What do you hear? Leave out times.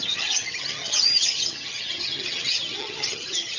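A cage full of young AFS-series canaries chirping and twittering together: a dense, continuous chorus of many short high tweets and trills overlapping one another.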